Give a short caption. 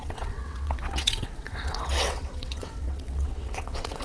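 Close-miked chewing of tandoori chicken: a steady run of wet mouth clicks and smacks.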